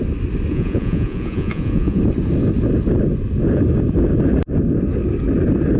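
Wind buffeting a chest-mounted camera's microphone: a loud, steady, low rumble that cuts out for an instant about four and a half seconds in.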